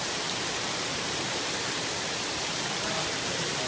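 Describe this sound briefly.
Heavy rain pouring down steadily in a sudden sun shower: an even, unbroken hiss.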